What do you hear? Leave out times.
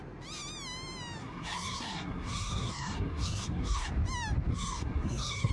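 Wolves calling in a chorus.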